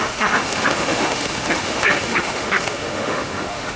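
A flock of white domestic ducks quacking as they walk, many short calls overlapping, thinning out near the end.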